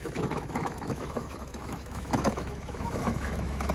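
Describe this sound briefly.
Hard plastic wheels of a children's ride-on swing car clattering and grinding over rough concrete, with many small knocks.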